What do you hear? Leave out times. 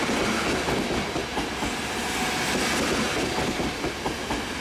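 ÖBB REX regional express train running along the platform, its wheels clacking over the rail joints.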